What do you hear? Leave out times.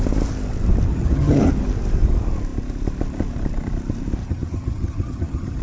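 Trials motorcycle engine heard from on board, running at low revs and rising and falling in pitch as the rider works the throttle down a steep, rutted slope, with scattered knocks from the bike over the bumps.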